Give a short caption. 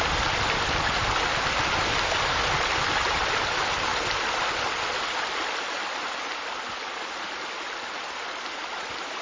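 Steady rushing, splashing water from pool bubblers and a spa spillover.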